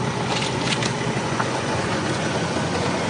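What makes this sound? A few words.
ambient noise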